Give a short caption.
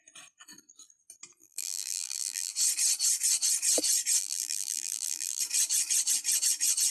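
Flat file rasping along the steel edge of a hand-forged drawknife (bark-peeling knife), sharpening the blade. A few single strokes come first.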